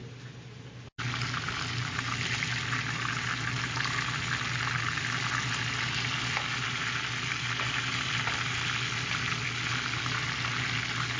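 Pieces of salt fish frying in shallow oil in a nonstick pan: a steady, dense sizzle full of fine crackles, starting abruptly about half a second in after a quieter moment. A low steady hum runs underneath.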